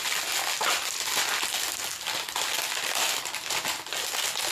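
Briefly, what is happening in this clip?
Plastic courier pouch crinkling as it is pulled and torn open by hand.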